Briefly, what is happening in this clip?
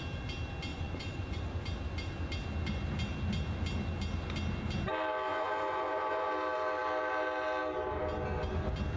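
Amtrak Shuttle train approaching, its rumble growing steadily louder.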